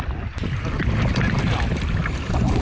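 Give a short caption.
Wind buffeting the microphone with a steady low rumble while choppy waves wash and slap against plastic fishing kayaks, with a few short knocks.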